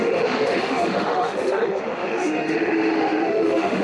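A hauled-out colony of Steller sea lions calling all at once: a steady din of many overlapping low growls.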